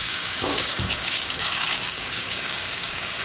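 Tap water running steadily as a slimy fish bowl is rinsed out by hand, with a few light knocks about half a second in.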